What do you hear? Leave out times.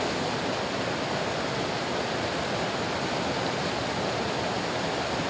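Water rushing over small falls and rapids on rock ledges.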